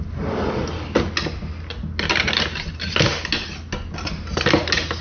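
A wooden kitchen drawer sliding open, then knives and metal utensils clinking and clattering as a hand rummages through the drawer's knife block and tool slots.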